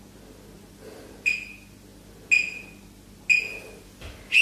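Interval timer counting down: three short, high beeps about a second apart, then a longer, louder beep near the end that marks the end of the timed hold.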